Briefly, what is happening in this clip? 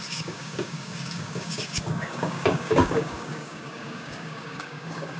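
Two dogs playing on a hardwood floor: scattered clicks and scuffles of paws over a steady hiss.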